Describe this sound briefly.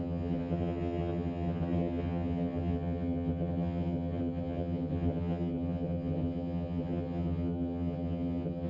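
ATV engine under way on a dirt trail, heard from a camera mounted on the quad itself.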